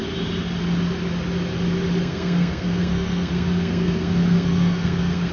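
A steady low hum with a faint overtone over constant hiss, like an electrical appliance or motor running.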